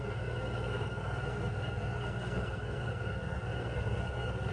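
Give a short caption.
Airmobil 432 pneumatic drilling rigs running on compressed air: a steady mechanical drone with a hiss of air.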